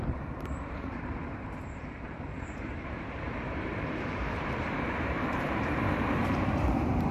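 Road traffic: a passing car's tyre and engine noise, swelling up about halfway through and staying up near the end.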